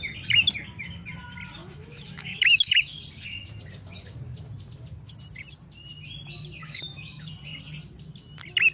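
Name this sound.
songbird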